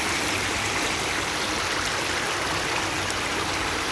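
Small, shallow woodland creek running steadily over rocks.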